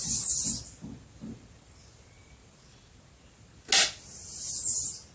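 A battery spot welder tacking a nickel tab onto a cell: one sharp snap about four seconds in. A brief high-pitched hiss comes near the start and again just after the snap.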